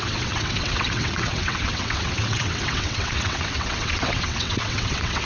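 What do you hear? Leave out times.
Steady rain, with many individual drops ticking on a surface.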